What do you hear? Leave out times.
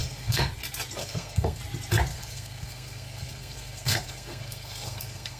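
Chopped onion sizzling in hot oil in a frying pan as it is sautéed and stirred, a steady sizzle broken by about six sharp knocks of a utensil.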